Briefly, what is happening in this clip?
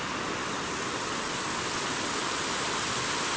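Steady rush of muddy rainwater runoff pouring down over rock, with rain falling.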